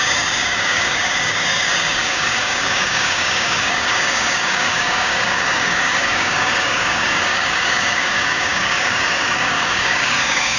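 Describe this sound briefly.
MAPP gas torch flame hissing steadily as it heats a copper pipe tee for soldering.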